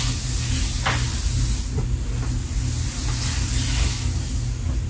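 Steady low rumble of room noise picked up by the recording microphone, with two faint clicks about one and two seconds in.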